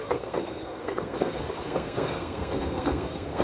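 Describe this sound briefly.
Narrow-gauge White Pass & Yukon Route passenger train rolling around a curve, its wheels clacking and knocking on the rails with some wheel squeal. It grows steadily louder.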